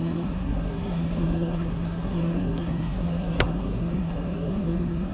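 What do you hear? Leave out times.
Steady motor hum with a low, even pitch. Over it, a spoon faintly scrapes as it stirs thick date pickle in a steel pan.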